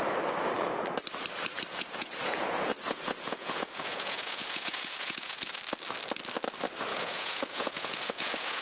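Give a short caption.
Fireworks bursting in a dense run of crackling.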